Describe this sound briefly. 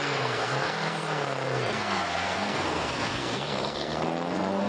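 Rally cars running hard through a bend one after another, each engine revving up and down as it brakes, changes gear and accelerates away.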